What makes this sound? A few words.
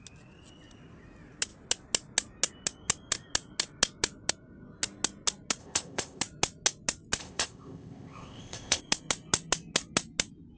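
scraping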